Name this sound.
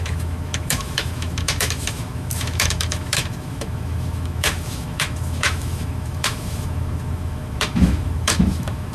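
laptop bezel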